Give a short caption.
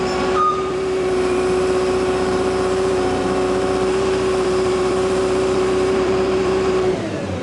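ASV RT-120 Forestry compact track loader.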